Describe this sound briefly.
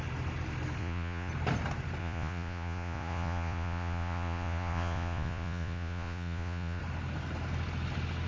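Eicher 485 tractor's three-cylinder diesel engine running steadily.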